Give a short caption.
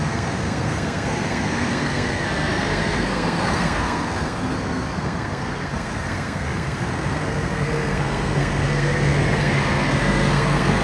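MAN Lion's City Hybrid city bus under way, its 10.5-litre MAN D2066 diesel engine running under steady road noise.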